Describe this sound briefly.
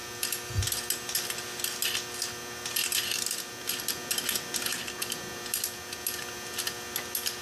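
Light metallic clicks and taps from hands and a small tool working the inside pin out of an ATV front brake caliper.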